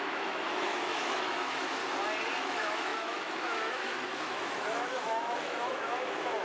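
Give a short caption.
A pack of dirt-track modified race cars running, their V8 engines revving up and down through the turns, with voices mixed in.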